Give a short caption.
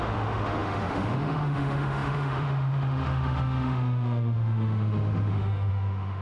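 Loud car engines accelerating and revving on a street, cut together from several short clips so the sound changes abruptly a few times.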